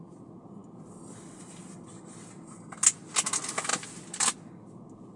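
Steady low road rumble of a car being driven, with a quick, irregular cluster of sharp clicks and clatters about three to four and a half seconds in.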